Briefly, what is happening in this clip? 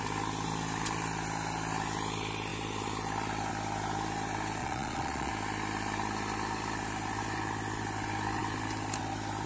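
Diesel tractor engine running steadily under load while hauling a loaded trailer across a field, one even engine note.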